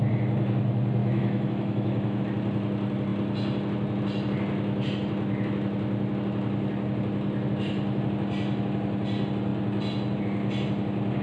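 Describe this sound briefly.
Amazon Basics 6.5 kg fully automatic top-loading washing machine running its final spin.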